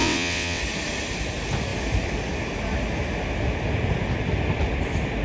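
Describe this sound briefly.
Express passenger train's coaches running through at speed, a steady rumble of wheels on the rails.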